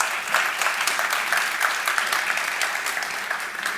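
Audience applauding: many hands clapping together in a steady, dense patter that begins to thin out near the end.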